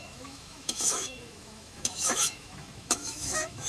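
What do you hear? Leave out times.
A spoon or ladle stirring and scraping food in a cooking pot in irregular strokes, with a light sizzle.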